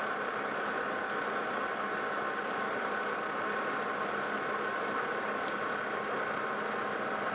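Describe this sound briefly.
Metal lathe running steadily with a constant whine while taking a threading pass, the single-point tool cutting a right-hand Acme thread on a long shaft.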